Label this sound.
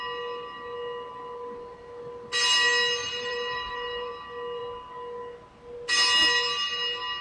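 bell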